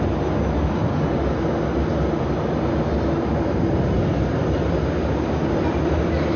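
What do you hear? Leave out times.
Prague metro 81-71M train standing at the platform with its doors open, giving off a steady low hum and rumble that echoes around the underground station.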